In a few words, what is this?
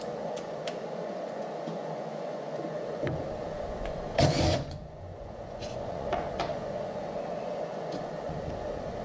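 cordless driver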